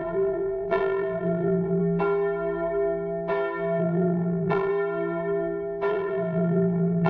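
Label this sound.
church bell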